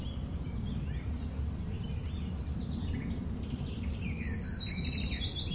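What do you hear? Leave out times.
Outdoor nature ambience: several small birds chirping and calling over a low background rumble.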